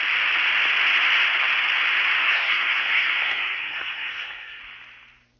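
Steady rushing radio static, thin and hissy, fading out over the last two seconds.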